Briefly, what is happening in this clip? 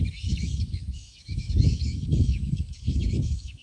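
Birds chirping and insects trilling in rapid, even pulses in swamp grass.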